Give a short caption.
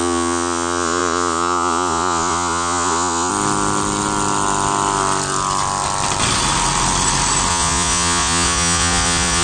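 Air-driven replica of Tesla's reciprocating mechanical oscillator, a steel piston machine on Teflon bearings with a magnetic spring, running on low-pressure compressed air. It makes a steady machine buzz whose pitch steps up and down several times.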